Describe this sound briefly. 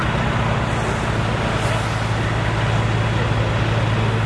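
Idling engines running steadily, with a constant hum.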